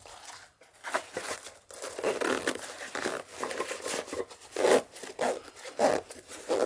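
Padded fabric Sierra-cup case being handled and zipped shut around stacked metal cups: rustling cloth and a series of short zipper rasps, coming faster near the end.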